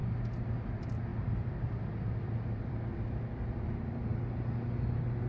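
Steady cabin noise of a car cruising on a toll road, heard from inside: a low, even drone of engine and tyres on the road.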